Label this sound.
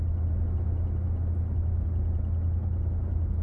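car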